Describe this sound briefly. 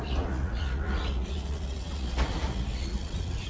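Outdoor ambience.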